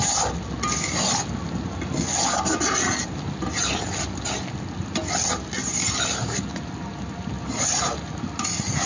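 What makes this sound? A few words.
stirring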